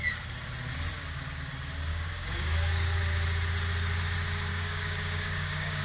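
Six-wheel dump truck's diesel engine running, then revving up about two and a half seconds in and holding there while the hydraulic hoist lifts the tipper bed, with a steady whine over the engine note.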